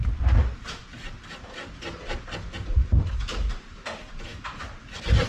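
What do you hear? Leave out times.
A bristle brush scrubbing oil into sapele plywood in short irregular strokes, with occasional dull knocks of the panel and bench being handled.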